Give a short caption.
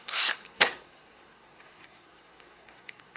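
Cordless drill driving small countersunk screws into a plastic RC truck bed.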